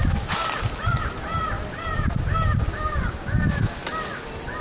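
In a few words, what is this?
bird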